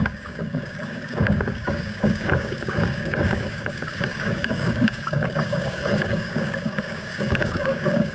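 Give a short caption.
RS Aero dinghy sailing hard through chop: water rushing along the hull, frequent slaps and knocks of waves on the hull, and wind buffeting the deck-mounted microphone, with a few louder surges.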